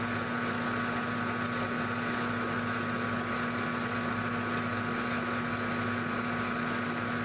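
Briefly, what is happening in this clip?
Grizzly G0705 mill/drill running steadily, its motor and spindle drive giving a constant hum with a high whine, as a two-flute end mill is fed slowly through a cut.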